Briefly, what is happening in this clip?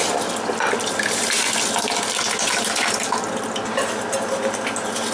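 Soaked seeraga samba rice poured from a steel bowl into a pot of boiling water.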